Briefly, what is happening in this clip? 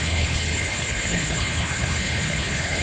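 Outdoor ambience.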